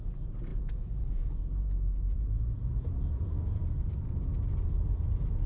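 Cabin noise of a Ford EcoSport 1.5 petrol automatic on the move: a steady low rumble of engine and tyres on the road, cutting in suddenly just after the start.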